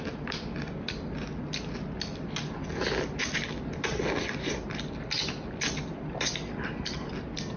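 Close-miked eating: wet mouth clicks and chewing throughout, with spicy beef noodles slurped off a wooden spoon in several short bursts from about three seconds in.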